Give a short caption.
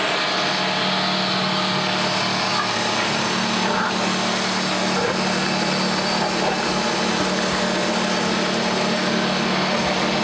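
Screw pump with hopper feeder running: a steady, loud machine hum with a strong low tone.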